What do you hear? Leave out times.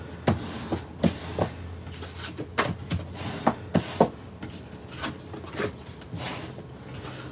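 Bone folder rubbing along the folds of cardstock to crease them, with soft paper rustles and scattered small taps as the folded cards are pressed and moved about. Faint throughout.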